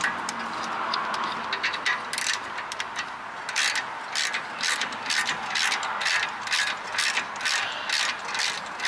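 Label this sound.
ratchet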